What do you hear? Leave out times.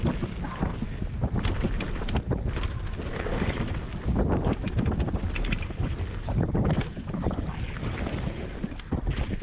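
Wind buffeting the microphone at speed down a mountain-bike downhill trail, with frequent sharp knocks and rattles from a Specialized Demo 8 downhill bike over rough dirt.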